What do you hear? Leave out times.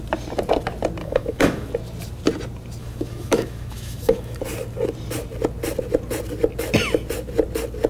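Yellow onion being sliced on a hand mandoline. A few sharp knocks come first.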